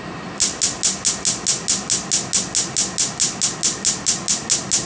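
Gas range's electric spark igniter clicking in a fast, even train of sharp snaps, about four to five a second, starting just under half a second in and stopping just before the end.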